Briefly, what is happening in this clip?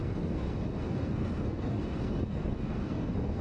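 Steady rush of wind buffeting a motorcycle rider's camera microphone while riding at highway speed, mixed with road and engine noise.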